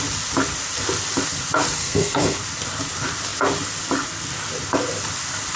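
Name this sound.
frying food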